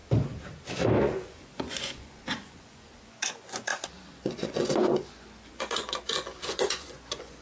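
A particleboard panel is knocked onto its cam pins. A flathead screwdriver then turns metal cam locks, making a run of quick clicks and scrapes in the second half as the cams tighten onto the pins.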